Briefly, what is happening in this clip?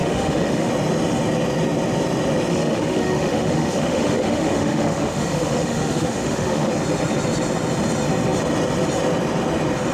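Red-hot steel axe head quenched in a pan of oil for hardening: the oil sizzles and bubbles around the hot blade in a loud, steady hiss.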